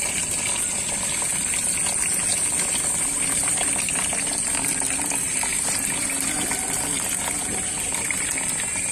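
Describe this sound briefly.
Steady outdoor ambience: a constant high, thin hiss with a soft rushing, water-like noise underneath, unchanging throughout.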